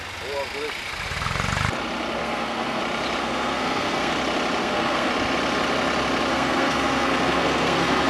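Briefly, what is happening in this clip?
Farm tractor engines running.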